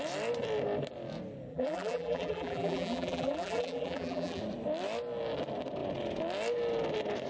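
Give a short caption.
Parked BMW M3-type performance cars revving their engines over and over.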